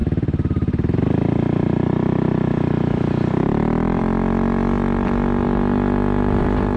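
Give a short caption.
Yamaha Aerox 155's single-cylinder engine revving through an aftermarket Corse Italian Performance carbon exhaust.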